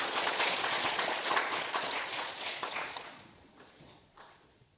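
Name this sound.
applause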